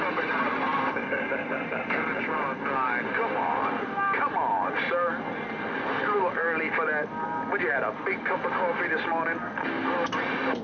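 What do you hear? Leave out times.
Another station's voice coming in over a Galaxy CB radio's speaker: a thin, garbled transmission with static, too distorted to make out words.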